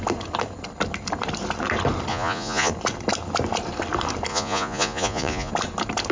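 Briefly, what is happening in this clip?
Thick, gelled halva masghati being stirred in a pot on the stove.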